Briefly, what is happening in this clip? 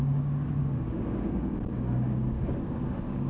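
Leyland Lynx Mk2 bus, with a Cummins L10 diesel and ZF Ecomat automatic gearbox, running under way as heard from inside the passenger saloon. The engine note steps up and down in pitch a few times.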